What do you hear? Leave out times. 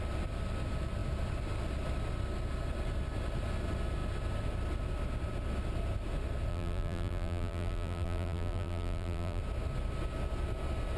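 Helicopter engine and rotor noise heard inside the cabin.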